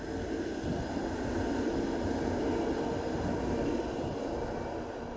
Soundscapes > Urban
Passing Tram 20
city, field-recording, outside, street, traffic, tram, trolley, urban